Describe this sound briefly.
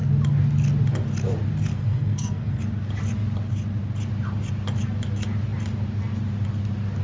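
Large scissors snipping through knit fabric, a run of short, crisp cuts at an uneven pace, over a steady low hum.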